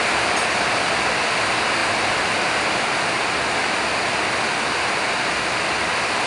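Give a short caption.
A steady, even rushing hiss of background noise.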